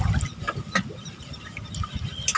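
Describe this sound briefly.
Water sloshing and dripping close by, with irregular splashes and small knocks, swelling and easing unevenly.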